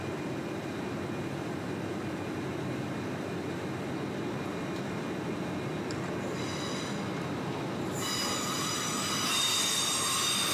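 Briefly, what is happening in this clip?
Train wheels squealing on the rails: a low running rumble.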